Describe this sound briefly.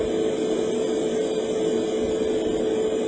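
Hobby spray booth extractor fan and airbrush compressor running: a steady drone with a constant hum.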